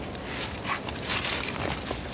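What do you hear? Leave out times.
Hands digging in soil and pulling up dry Jerusalem artichoke stalks: faint rustling, scraping and small clicks.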